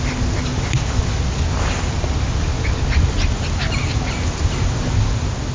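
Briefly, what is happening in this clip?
Chow chow puppies play-fighting, with short high squeaks and yips over light scuffling.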